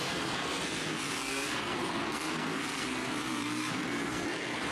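Several motocross dirt bikes racing together, their engines revving up and falling back over and over, inside an indoor arena.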